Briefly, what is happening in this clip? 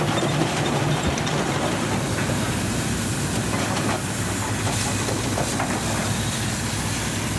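Marion Osgood steam shovel working as its dipper digs into a dirt pile: steady steam hiss from the engine, with a clatter of gears and chains and a low steady hum underneath.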